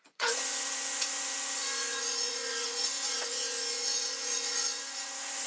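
A SawStop table saw running steadily and ripping a board, its motor hum held at one pitch under the hiss of the cut. It starts about half a second in, after a moment of near silence.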